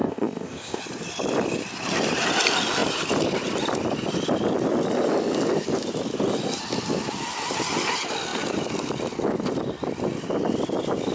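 Radio-controlled 4x4 desert truck driving over loose dirt: its motor whines up and down as the throttle changes, over a steady rushing noise.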